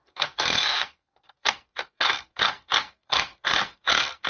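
Ratchet wrench with an 8 mm socket undoing a bolt on an alternator: a quick run of short ratcheting clicks, about three strokes a second, after one longer stroke near the start.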